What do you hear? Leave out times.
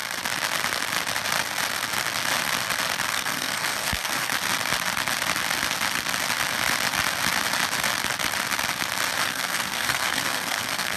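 Kylin King 'Bees Escaping' firework fountain spraying sparks with a dense, steady crackling hiss.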